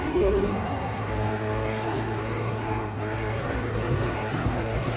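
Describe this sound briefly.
Drift cars on track: engines revving up and falling back over and over, over a steady hiss of tyre squeal.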